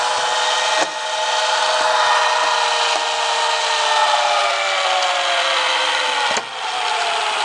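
Sharp VC-M530 VCR rewinding a cassette: the tape transport and reel motor whir steadily, the pitch slowly falling, with two short dips in level, about half a second in and near the end.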